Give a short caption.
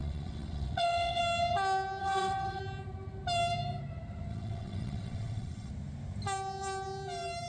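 A diesel locomotive's two-tone air horn sounds a series of short blasts.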